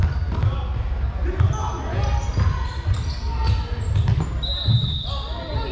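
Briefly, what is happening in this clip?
Basketball being dribbled on a hardwood gym floor, with scattered shouts and chatter from players and spectators, echoing in a large hall.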